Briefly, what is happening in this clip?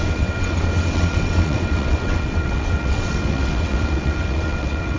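Autorack freight cars rolling past a grade crossing: a steady, loud rumble of steel wheels on the rails. Above it runs a steady high ringing, fitting the crossing's warning bell.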